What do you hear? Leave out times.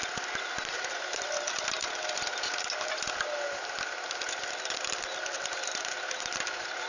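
Irregular light clicks and knocks of a new radiator being handled and fitted into its mounts under the fan shroud of a 2000 Jeep Wrangler.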